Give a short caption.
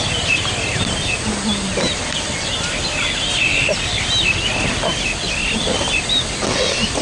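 Small birds chirping continuously in many quick, short calls, with a few sharp clicks now and then.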